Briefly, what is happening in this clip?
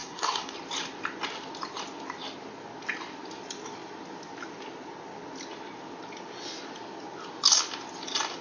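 Crunching and chewing a dipped Doritos tortilla chip.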